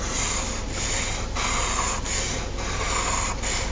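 Fineliner pen drawn across paper in a series of short strokes: a faint scratchy hiss, each stroke about half a second with brief pauses between.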